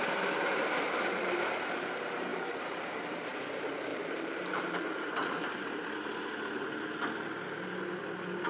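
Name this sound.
telehandler engine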